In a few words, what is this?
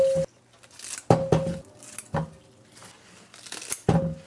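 faucet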